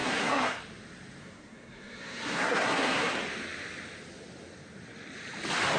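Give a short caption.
Small waves breaking and washing up a sandy beach.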